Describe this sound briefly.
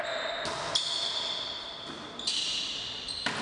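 Indoor volleyball rally in a large echoing sports hall: the ball being struck and bouncing, with players' shoes and scattered voices.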